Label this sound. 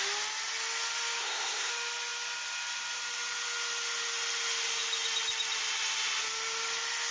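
drill press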